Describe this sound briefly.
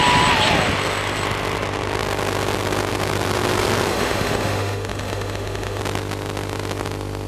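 A motor revving up, holding a steady high pitch.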